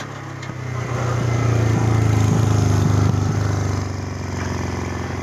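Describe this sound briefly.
Home-built ATV's 250cc engine running under load and revving up and down as it is driven.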